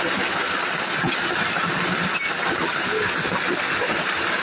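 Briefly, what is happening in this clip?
Heavy hailstorm: hailstones pelting the ground and leaves in a dense, continuous patter of countless small impacts.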